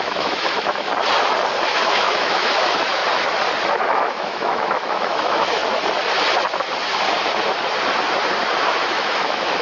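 Ocean surf: small waves breaking and foamy wash running up a sandy beach and draining back, a continuous hiss that swells and eases slightly with each wave.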